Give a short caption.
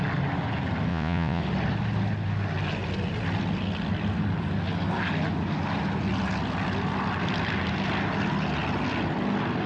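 Several Spitfire fighters flying overhead, their V12 piston engines droning steadily with the pitch shifting a little as they pass.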